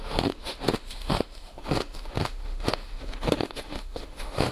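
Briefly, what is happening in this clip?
Ice being chewed and crunched between the teeth, close to the microphone.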